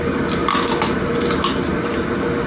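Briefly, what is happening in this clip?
Crab-leg shells cracking and snapping as they are picked apart by hand, with chewing of the crab meat: half a dozen sharp, scattered cracks over a faint steady hum.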